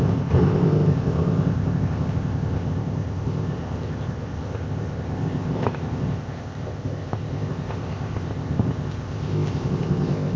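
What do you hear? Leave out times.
A two-wheeler's engine running steadily at low speed over a rough dirt track, easing off briefly a couple of times, with a few sharp knocks from the bike jolting over the ruts.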